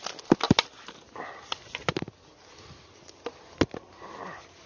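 Footsteps pushing through dense undergrowth: irregular sharp cracks of twigs snapping, the loudest clustered about half a second in and another near four seconds, with swishes of leaves and branches brushing past in between.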